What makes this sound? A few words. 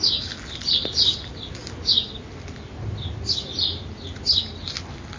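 bird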